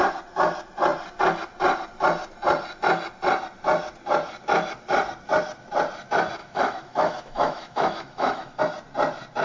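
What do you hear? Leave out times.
Steam-locomotive chuffing from a Gauge 1 class 52 model's ESU LokSound sound decoder as the model runs.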